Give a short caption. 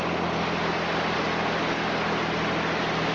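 Nissan Patrol wading through deep floodwater: the engine hums steadily at low revs under a continuous rush and splash of water against the body.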